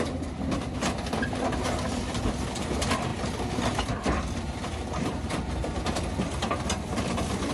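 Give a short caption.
Rear-loader garbage truck's compactor cycling with the engine running: the hydraulic packer blade crushes bulk waste with much cracking and metal clanking.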